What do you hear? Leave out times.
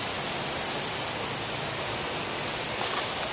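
A steady, high-pitched chorus of insects trilling without a break.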